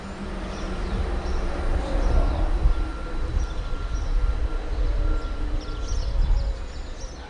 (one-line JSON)
{"title": "Trabia PA, Italia [hatoriyumi] - Treno Minuetto in transito ad alta velocità", "date": "2012-05-04 16:00:00", "description": "Stazione di Trabia. Treno in transito ad alta velocità.", "latitude": "38.00", "longitude": "13.66", "altitude": "19", "timezone": "Europe/Rome"}